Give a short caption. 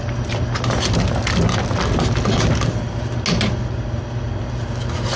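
Wire whisk stirring liquid in a large aluminium pot, with scattered clicks and taps as the whisk knocks against the pot's side, over a steady low hum.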